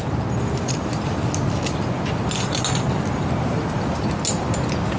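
A climber moving through the tree canopy: scattered light clicks and clinks, a cluster a little past halfway and one sharper click near the end, over a steady low background hum.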